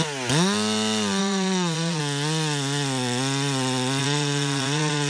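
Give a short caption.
Husqvarna 359 two-stroke chainsaw with a 20-inch bar and 3/8 full-chisel chain cutting through a large log at full throttle.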